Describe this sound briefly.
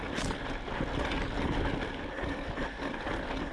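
Deviate high-pivot full-suspension mountain bike ridden fast down a rocky trail: steady tyre rumble with frequent sharp rattles and knocks as the bike goes over rocks, and wind on the microphone.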